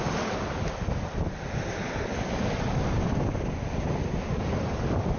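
Wind buffeting the microphone in irregular gusts over small sea waves breaking on the shore.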